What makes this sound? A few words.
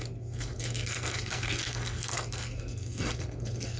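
card pack wrapper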